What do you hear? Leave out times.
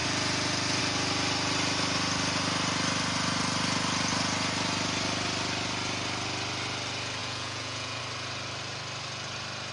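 AGT Industrial L12R mini excavator's small engine running steadily while the machine stands still.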